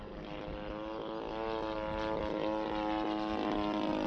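The DLE 85 twin-cylinder two-stroke gas engine of a large radio-controlled FW-190 model airplane, flying at about half throttle. Its steady propeller drone grows louder as the plane approaches, with slight rises and falls in pitch as it passes.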